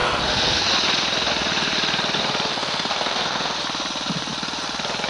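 Go-kart's small engine running with a fast, even buzz of firing pulses as the kart drives past. It cuts in abruptly and eases off slightly as the kart moves on.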